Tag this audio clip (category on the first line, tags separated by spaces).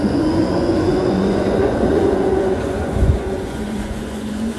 Sound effects > Vehicles
city tram field-recording traffic Tampere